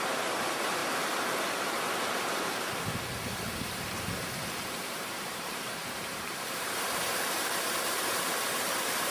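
Mountain stream rushing over rocks, a steady wash of water noise. A brief low rumble comes in about two and a half seconds in.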